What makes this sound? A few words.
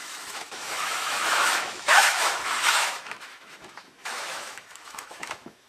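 plastic wrap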